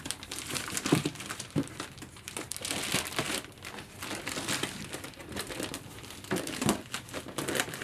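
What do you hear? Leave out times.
Clear plastic shrink-wrap being torn open and pulled off a cardboard box, crinkling and crackling irregularly.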